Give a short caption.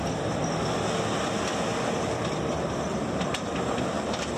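Case SR220 skid steer loader's 82 hp Case diesel engine running steadily at working revs as the machine drives and moves its bucket, with a whine that comes and goes a few times and occasional sharp knocks.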